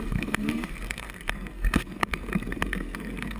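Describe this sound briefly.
Yamaha dirt bike engine revving up and down as it is ridden hard along a muddy trail, its pitch repeatedly rising and falling. Many sharp knocks and clatters come through from the bike over rough ground.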